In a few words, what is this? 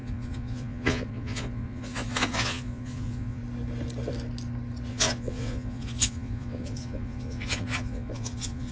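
LEGO bricks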